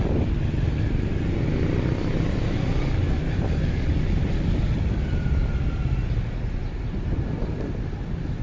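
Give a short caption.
Kawasaki Ninja 650's parallel-twin engine running while ridden, heard through a handheld phone as a loud, steady low rumble of engine, wind and road noise, with traffic around.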